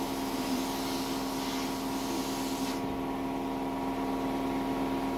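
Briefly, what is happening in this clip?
Sandblaster nozzle hissing as it blasts rust scale off a G-clamp's screw inside a blast cabinet, over a steady hum.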